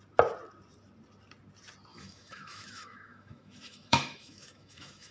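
Soft rustling of a plastic sheet and wrapper as a minced pork filling is rolled up by hand, with two sharp knocks, one a little after the start and one about three and a half seconds in.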